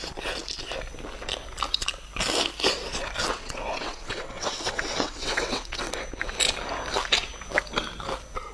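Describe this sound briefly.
Close-up sound of a person biting into and chewing crisp-crusted fried cakes: repeated crunchy, crackling bites and chewing.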